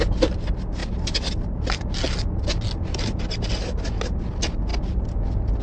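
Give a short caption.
Gloved hand scraping and pressing wet cement against the pipe form and mould of a cement stove casting: irregular scrapes and small clicks over a low hum.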